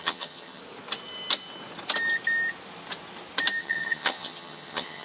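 Ignition key turned in a 2010 Mazda CX-7 that will not crank: a series of sharp clicks with two pairs of short dashboard warning chimes, and no starter or engine sound. The silence from the starter is the no-crank, no-start fault.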